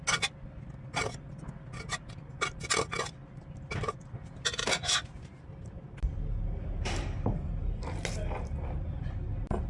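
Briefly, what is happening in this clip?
A utensil and food clicking and scraping against a cooking pot as chicken pieces are set in it: a run of sharp, irregular clicks and knocks.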